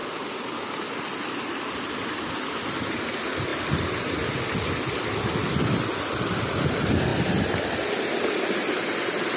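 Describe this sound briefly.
Waterfall splashing down a rock face and cascading over boulders: a steady rush of water.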